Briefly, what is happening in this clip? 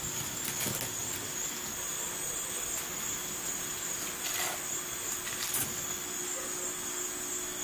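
Crickets chirring in a steady high, continuous trill.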